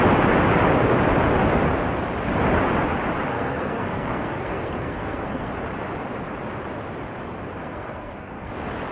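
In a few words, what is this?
water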